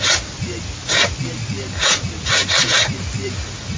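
A pencil scratching as it writes: about six short rasping strokes, the last three in quick succession, over a low steady hum.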